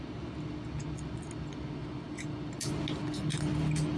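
Parts of a disassembled Sigelei 213 box mod being handled, giving a few light clicks and taps in the second half, over a faint steady hum.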